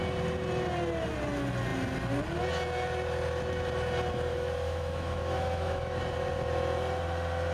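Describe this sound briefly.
Caterpillar 242D skid steer's diesel engine running steadily with a whine while the machine drives and pushes dirt with its bucket.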